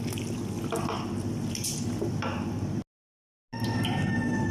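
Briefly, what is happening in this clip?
A spoon stirring cooked macaroni in a creamy sauce: a long run of soft wet squelches and clicks over a steady low hum.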